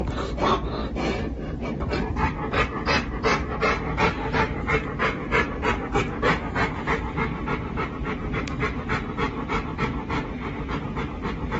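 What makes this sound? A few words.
dog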